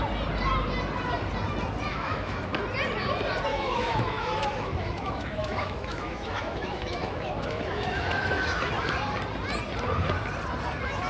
William Patten School, Stoke Newington Church Street, London - Afternoon break at the primary school. Children playing tag.
[Hi-MD-recorder Sony MZ-NH900, Beyerdynamic MCE 82]
England, United Kingdom, European Union, 14 February